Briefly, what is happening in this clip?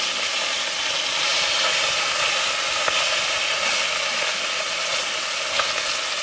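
Fish (biquara) frying in hot oil in a pan.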